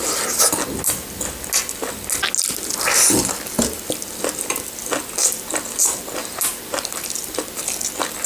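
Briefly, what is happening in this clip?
A person chewing and biting into food close to the microphone, with many small sharp clicks and crunches.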